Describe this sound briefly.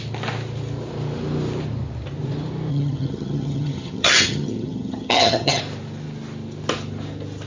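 Styrofoam packing and a plastic-wrapped speaker being handled during unboxing: a run of sharp rustles, scrapes and cracks, several of them loud.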